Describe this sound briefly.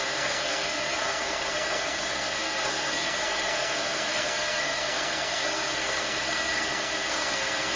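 Steady machine hum with a constant high whine running underneath.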